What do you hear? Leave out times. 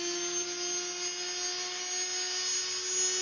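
Washing-machine motor, a brushed universal motor, running bare on the bench from the mains. After a click, its whine climbs quickly in pitch as it spins up to high speed and holds there.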